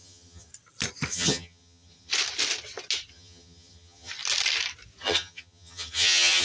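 Several bursts of close rustling and crunching, with a quick cluster of sharp clicks about a second in; the longest burst comes about six seconds in.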